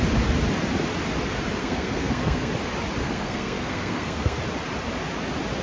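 Wind rushing steadily through the crowns of tall conifers, with a gusty low rumble in the first second that then eases off.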